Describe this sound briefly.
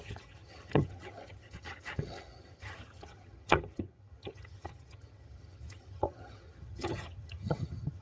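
Handling noise of a small paracord-wrapped hatchet and its black nylon sheath on a wooden table: the fabric sheath rustles and scrapes as it is worked off the blade. Scattered sharp clicks and knocks sound as the steel head touches the boards.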